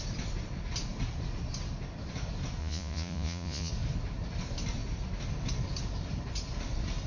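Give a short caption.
Freight train wagons passing close by: wheels clicking over the rail joints in a rapid, uneven clatter over a steady rolling rumble.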